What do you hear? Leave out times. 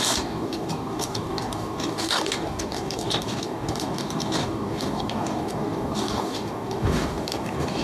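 Foil Yu-Gi-Oh mega pack wrappers faintly crinkling and tearing as they are handled and opened.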